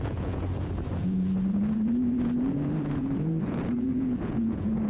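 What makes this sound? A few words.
UTV engine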